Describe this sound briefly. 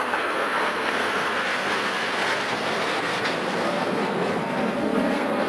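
Jet noise from the Frecce Tricolori's formation of Aermacchi MB-339 trainers, each powered by a single turbojet, passing overhead as a steady loud roar.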